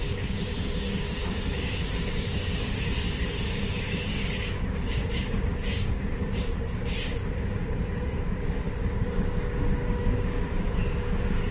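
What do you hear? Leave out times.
Inside an ÖBB class 4020 electric multiple unit as it accelerates.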